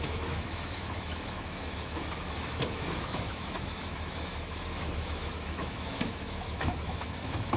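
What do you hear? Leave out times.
Automated side-loader garbage truck running, its engine a steady low drone, while the hydraulic arm dumps a recycling cart into the hopper and sets it down.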